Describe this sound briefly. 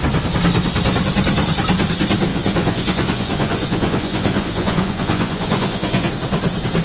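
Steam locomotive hauling a train of coaches past close by, with steam exhaust and hiss over the clatter of wheels on the rails.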